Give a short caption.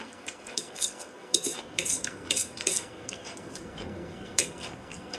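A spoon and a fork scraping and clinking irregularly against stainless steel plates as noodles are scooped up and eaten, over a faint steady hum.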